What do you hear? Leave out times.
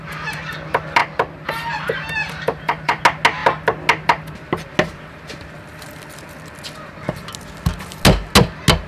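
Cleaver chopping on a thick wooden chopping block.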